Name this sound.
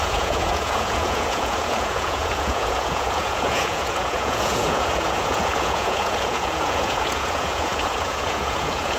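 fish splashing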